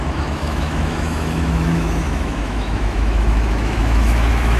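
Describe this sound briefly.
Street traffic.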